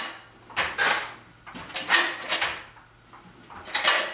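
Hand-lever metal shrinker squeezing a sheet-steel patch panel: a sharp metallic clank with each pull of the handle, five in all, roughly a second apart, the first the loudest.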